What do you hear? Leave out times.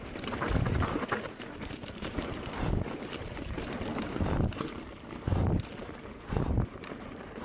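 Mountain bike ridden fast down a rough dirt singletrack: a steady rattle of the bike over the ground.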